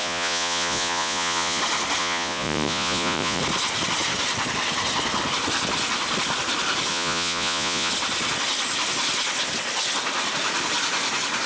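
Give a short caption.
NSW C36-class steam locomotive 3642 running at speed with its train: a steady hissing rush of exhaust and rolling wheels, heard from a car pacing alongside.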